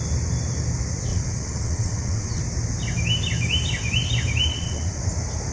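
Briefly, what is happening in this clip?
Insects droning steadily in a high, even tone.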